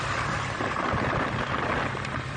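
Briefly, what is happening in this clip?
Motorcycle engine running at road speed, a steady low hum, with wind buffeting the microphone in irregular gusts.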